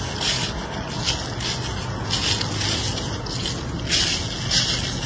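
Footsteps walking through a thick layer of dry fallen leaves: a crunching rustle about once a second over a steady low rumble.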